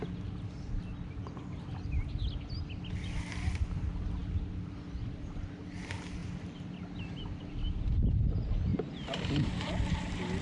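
Steady low hum from a fishing boat, with water and wind rumble on the microphone. A few faint high bird chirps and two short hissing bursts come through. A louder low thump comes about eight seconds in.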